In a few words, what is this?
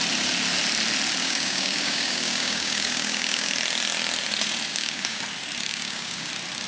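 go-kart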